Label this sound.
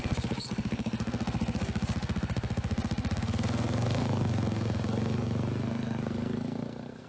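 motorcycle engine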